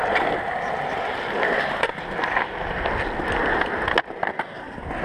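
Skateboard wheels rolling steadily over concrete, with a few sharp knocks spread through the roll.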